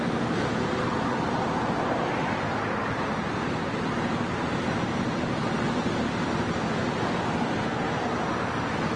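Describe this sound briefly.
Fire engine's diesel engine idling steadily.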